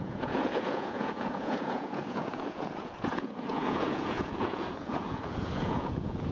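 A snowboard sliding and carving over packed snow: a continuous, uneven scraping hiss, with wind buffeting the microphone.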